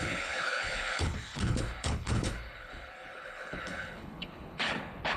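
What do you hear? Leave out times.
Sharp knocks and thuds from building work.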